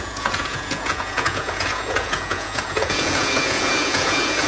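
Electric hand mixer running, its beaters creaming butter and brown sugar and clicking repeatedly against a plastic bowl. About two and a half seconds in, the motor's whine turns steadier and brighter.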